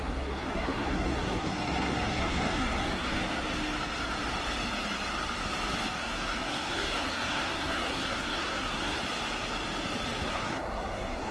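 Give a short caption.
Passenger trains passing close by.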